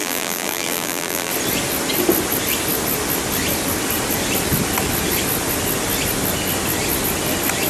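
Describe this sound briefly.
Steady outdoor background with insects chirping in a fast, even high-pitched pulse, and a few faint clicks.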